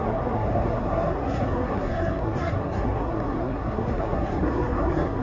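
Subway train running, heard from inside the passenger car: a steady low rumble with a steady hum that comes in about two and a half seconds in.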